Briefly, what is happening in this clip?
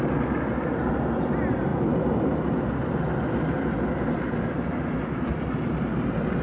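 Road traffic.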